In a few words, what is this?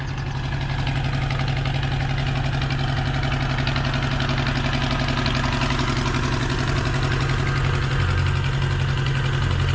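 pump engine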